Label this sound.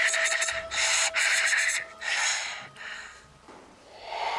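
gasping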